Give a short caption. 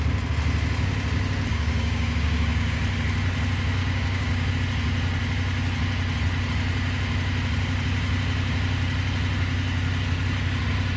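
BMW F850GS parallel-twin engine starting on the button, settling into a steady idle.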